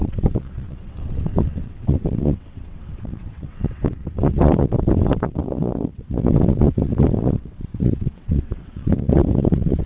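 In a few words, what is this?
wind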